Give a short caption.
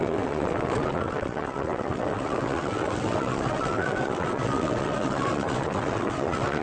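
Speedboat running at speed on open sea: a steady engine drone mixed with rushing water off the hull and wake, and wind buffeting the microphone.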